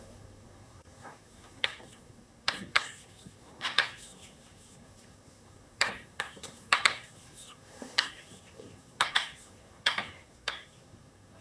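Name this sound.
taps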